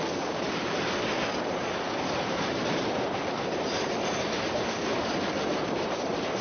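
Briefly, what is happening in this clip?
A train's wheels running steadily on the rails, a constant rumble with clickety-clack over the rail joints and brief high screeches of wheel on rail now and then.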